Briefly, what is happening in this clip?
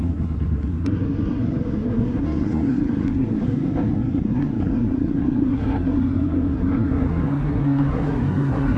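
Harley-Davidson V-Rod's liquid-cooled V-twin running steadily under way, heard from the rider's seat with wind noise.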